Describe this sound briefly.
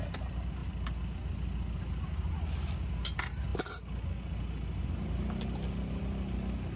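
A steady low rumble.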